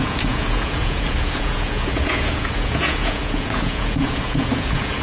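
Cardboard jigsaw puzzle pieces being handled and pressed into place on a tabletop: a handful of faint, irregular clicks and taps.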